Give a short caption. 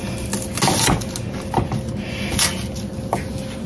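Santoku knife chopping a white onion on a wooden cutting board: irregular sharp knocks of the blade striking the board, some single and some in quick pairs, over a faint steady hum.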